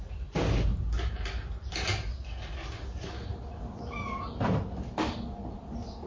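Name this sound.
kitten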